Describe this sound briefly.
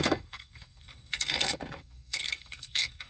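Screwdriver prying a Kenworth emblem off a panel: a handful of sharp clicks and scrapes, with a clatter of small tools and parts in between.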